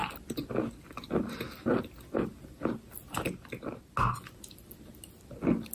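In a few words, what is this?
chewing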